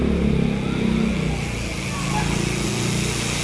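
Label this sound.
motorcycle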